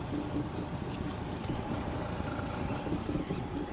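Honda four-stroke outboard motor running steadily at low trolling speed.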